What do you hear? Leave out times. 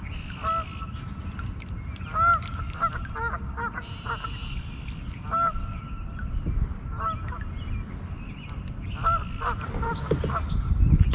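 Geese honking: a string of short, separate calls scattered through.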